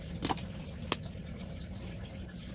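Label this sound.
pen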